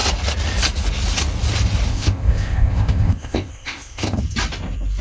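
Metalworking lathe running with a steady low hum, switched off about three seconds in, followed by a few light knocks.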